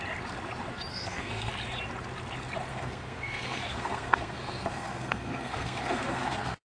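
Kayak paddle working gently in calm water: soft trickling and dripping with small splashes, cutting off suddenly near the end.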